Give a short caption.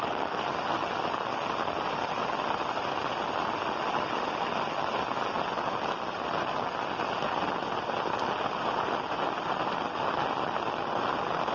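Heavy rain falling steadily on clay-tiled roofs: a dense, even hiss with no breaks.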